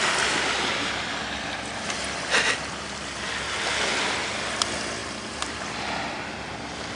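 Steady rushing of surf and wind on a beach, with a few short clicks.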